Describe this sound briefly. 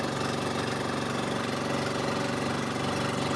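Engine of an outrigger banca boat running steadily under way: a loud, even drone that holds one pitch without revving up or down.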